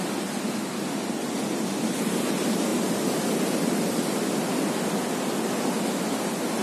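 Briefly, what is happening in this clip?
Ocean surf breaking close to shore: a steady rush of whitewater that swells and eases slowly.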